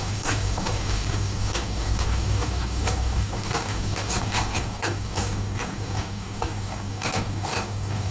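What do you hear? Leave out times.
A spoon stirring spinach paste in a nonstick pan: irregular clicks and scrapes against the pan over a steady sizzle from the frying masala.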